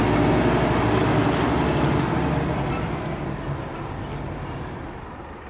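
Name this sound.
fire engine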